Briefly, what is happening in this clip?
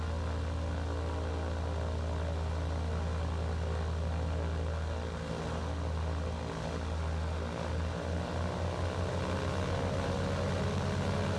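De Havilland Devon's Gipsy Queen inverted six-cylinder piston engines running on the ground with propellers turning, a steady deep drone.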